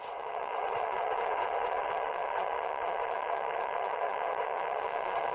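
Model MTH F3 diesel locomotive's onboard sound system idling through its small speaker: a steady hissy engine rumble that fades in over the first second.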